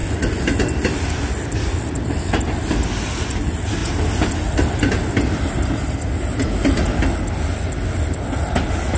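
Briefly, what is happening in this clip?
Freight train of autorack cars rolling past at close range: a steady rumble of steel wheels on rail, broken by frequent clicks and clacks as the wheels cross the rail joints.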